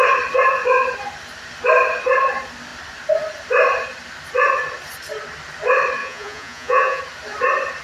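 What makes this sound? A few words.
dog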